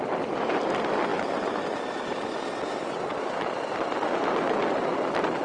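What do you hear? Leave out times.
Steady rushing road and wind noise from a vehicle travelling along a dirt road.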